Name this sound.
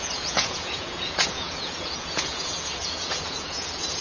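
footsteps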